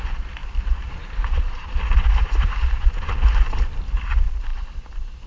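A mountain bike rolling fast over a bumpy sandstone and dirt trail, with its tyres rumbling and the frame clattering over the rock. Wind buffets the camera microphone throughout.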